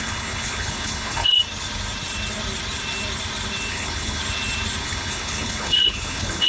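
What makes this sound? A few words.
forklift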